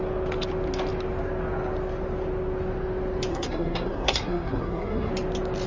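A steady machine hum holding one constant tone, with scattered small clicks of plastic and metal as the cable drag chain is handled and a screw in its bracket is turned with a hex key. The sharpest click comes about four seconds in.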